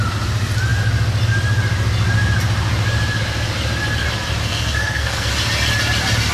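A bird repeating a short, clear note about every two-thirds of a second, over a steady low rumble.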